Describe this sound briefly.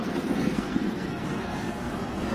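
Articulated electric tram pulling away and passing close by, its traction motors whining in several rising glides that step up one after another as it gathers speed, over city traffic noise.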